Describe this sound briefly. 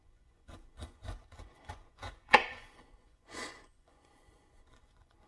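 Kitchen knife cutting the rind off a whole pineapple on a wooden cutting board: clusters of short cutting strokes separated by pauses.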